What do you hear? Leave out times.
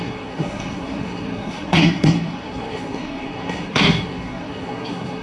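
Plastic juice bottle being flipped and landing on a tabletop.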